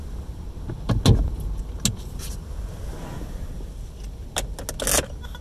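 A few sharp plastic clicks and knocks, the loudest about a second in, then a quick cluster of clicks and a short rustling clatter near the end: a wiring harness and small circuit board being handled and fitted into the under-dash panel of a car.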